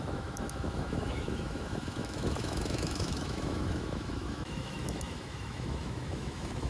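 A motor vehicle running, a steady noisy rumble.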